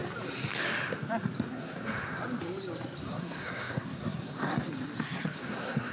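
Distant shouts and calls of players during a football game, with a few sharp thuds of the ball being kicked, the loudest about five seconds in.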